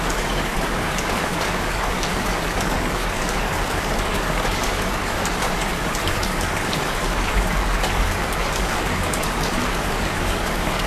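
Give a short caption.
Steady rain falling: an even hiss dotted with many small, sharp drop hits.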